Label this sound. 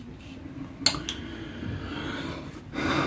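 safety razor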